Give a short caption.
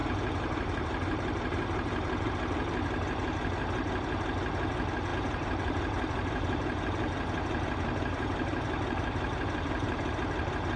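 An engine idling steadily with a fast low pulse and a thin steady tone above it, unchanging throughout.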